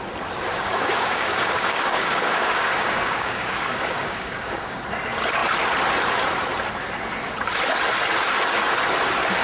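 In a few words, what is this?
ocean waves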